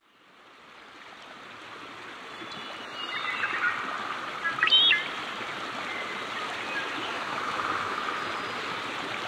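Running-water ambience fading in, a steady quiet hiss of flowing water. A few short, high chirps sound about two and a half to four and a half seconds in.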